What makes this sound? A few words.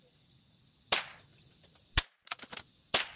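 gunshot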